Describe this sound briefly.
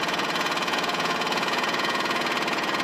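Impact wrench hammering steadily on the forcing screw of a C-frame ball joint press, pushing against a stubborn ball joint.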